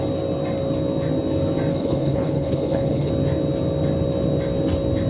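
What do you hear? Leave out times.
Mechanical dial timer of a small electric toaster oven ticking rapidly and evenly as it counts down the baking time.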